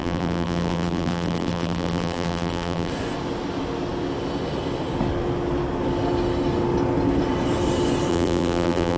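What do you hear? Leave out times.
JR 381-series 'Super Yakumo' electric limited express standing at a platform with a steady electrical hum.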